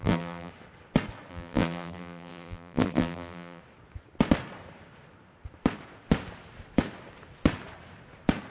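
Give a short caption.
Aerial firework shells bursting, more than a dozen sharp bangs at irregular intervals, some in quick pairs, each trailing off in a short echo.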